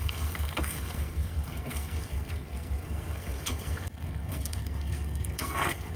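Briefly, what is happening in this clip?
A metal ladle stirring a thick curry simmering in a steel pan: soft liquid stirring and bubbling, with scattered clinks of the ladle against the pan and a low rumble underneath.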